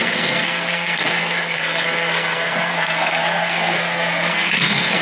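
Thomas & Friends Minis Motorized Raceway toy train set running: its small motor makes a steady whirr with a low hum, and a few faint plastic clicks come from the track mechanism.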